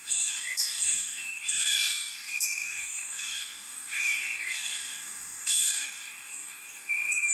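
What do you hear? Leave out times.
Several birds chirping and calling at once, a dense chorus of short high chirps and trills that keeps going without a break.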